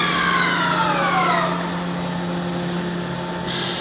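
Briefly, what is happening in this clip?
Kuraki KBT-11WA horizontal boring mill's spindle running at 3,000 RPM in high gear range, a steady mechanical whine over a constant hum.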